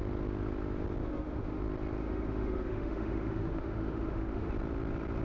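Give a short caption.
Motorcycle engine running at a steady cruise over a steady low rumble.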